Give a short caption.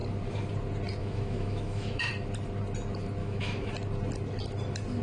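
Scattered light clinks of porcelain dishes and chopsticks at a dining table.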